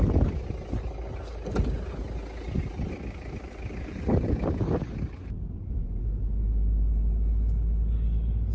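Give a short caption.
Wind buffeting the microphone beside a 4WD on a dirt road, an uneven gusty rumble.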